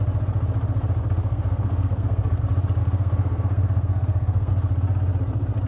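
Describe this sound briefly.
Motorcycle engine running steadily at low speed as the bike is ridden slowly, a constant low engine note with a fast, even beat.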